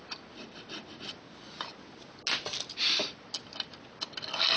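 Small scraping and clicking sounds of hand work on the rails of an HO-scale model railroad turnout in its jig, with a sharp click about two and a half seconds in and short rasping strokes after it.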